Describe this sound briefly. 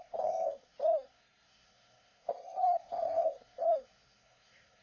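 Spotted dove (tekukur) cooing.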